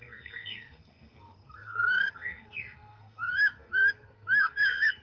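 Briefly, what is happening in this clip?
White-rumped shama singing.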